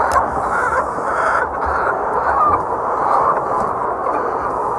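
A large flock of white laying hens clucking and calling all at once, a dense, continuous chatter with a few louder individual calls standing out.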